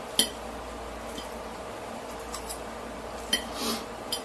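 A metal fork clinking against a plate a few times, with a short scrape near the end, over steady room tone.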